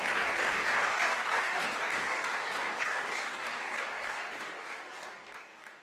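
Audience applauding, a dense patter of hand claps that fades out over the last two seconds.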